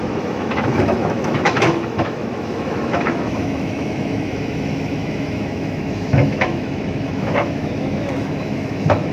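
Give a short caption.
JCB backhoe loader's diesel engine running steadily as the machine drives and manoeuvres.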